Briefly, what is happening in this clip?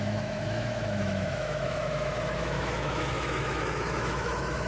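Stryker eight-wheeled armored vehicles driving past.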